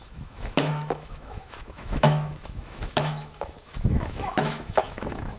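A small rubber ball striking a hanging cabinet door and the concrete: about four sharp thuds a second or so apart, each with a short low ring after it.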